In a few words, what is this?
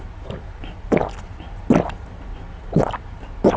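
swallowing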